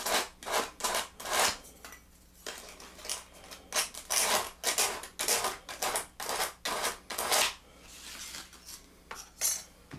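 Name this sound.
sandpaper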